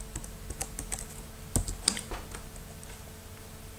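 A few irregular light clicks of computer keys, the loudest about two seconds in, over a faint steady hum.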